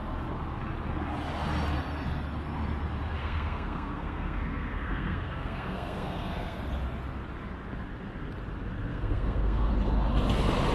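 City street traffic: car engines and tyres running steadily. One vehicle grows louder and passes close from about two thirds in, then dies down near the end.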